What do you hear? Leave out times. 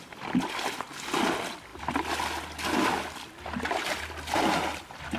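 Plastic bucket bailing a shallow muddy ditch.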